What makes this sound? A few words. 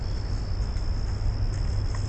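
insect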